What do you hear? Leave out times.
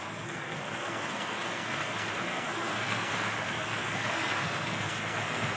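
Motorboat running at towing speed: steady rush of the churning wake and wind.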